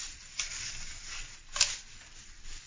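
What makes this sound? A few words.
plastic bag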